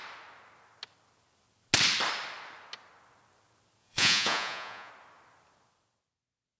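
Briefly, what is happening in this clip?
Suppressed AR-15-style rifle firing.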